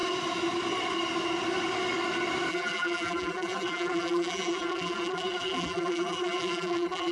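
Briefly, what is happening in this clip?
Freight train of hopper wagons rolling past, with a loud, steady pitched squeal that holds one note with many overtones the whole time.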